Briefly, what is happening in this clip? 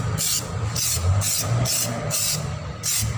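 Samurai aerosol spray can hissing as it sprays a first coat of primer onto an alloy wheel, with a low hum underneath.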